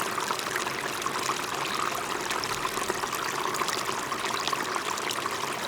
Soundscapes > Nature
Snow melt trickle. Bragg Creek Alberta. April 4, 2025. 1155 MDT
Recorded April 4, 2025 1155 MDT at Beaver Flats Ponds west of Bragg Creek Alberta. Small snow melt trickle entering beaver pond. 15° C, sunny, low winds. Recorded with Rode NTG5 supercardoid shotgun microphone in Movo blimp on pole, deadcat wind protection. Mono. Low cut 100 Hz, normalization, content cuts, and fades in/out in Izotope RX10. Thank you!